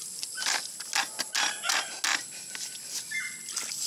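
A plastic colander of wet, freshly scooped azolla being shaken and tipped out, giving about five short, sharp bursts of noise in quick succession in the first half.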